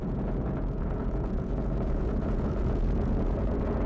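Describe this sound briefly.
Falcon 9 rocket's first-stage engines firing during ascent: a loud, steady rumble with a deep low end.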